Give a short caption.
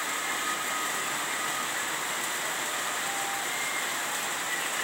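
Steady rushing hiss with faint thin high tones running through it, even and unchanging.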